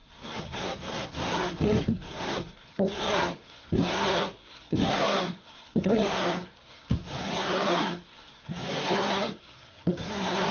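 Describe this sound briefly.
Sandpaper on a 3D-printed convex sanding block rubbed back and forth over the foam bottom of a paddleboard, hand-shaping a concave.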